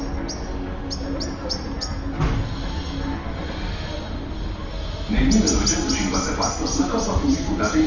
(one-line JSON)
{"title": "Perugia, Italy - italian television from a window", "date": "2014-05-23 12:50:00", "description": "italian television program about historical soccer. birds. traffic. ambience of the street.", "latitude": "43.11", "longitude": "12.39", "altitude": "443", "timezone": "Europe/Rome"}